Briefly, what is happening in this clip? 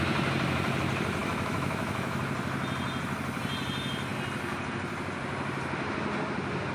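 Air compressor running steadily with a low hum, feeding a spray gun that hisses as polish is sprayed onto a wooden bed headboard.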